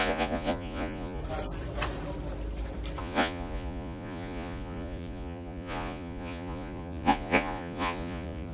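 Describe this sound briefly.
Plastic ladle scooping wet, reused potting medium out of a fabric mesh bag and into a square plastic pot. Scattered clicks and taps, several in quick runs, with the soft patter of wet soil dropping.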